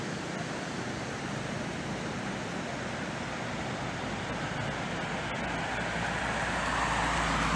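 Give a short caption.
Steady rushing water of the Panjshir River below the bridge.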